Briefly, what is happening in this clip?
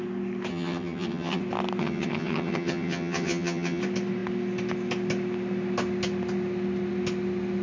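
Old wood-grain Quasar microwave oven running with a steady hum, with scattered light clicks and taps over it.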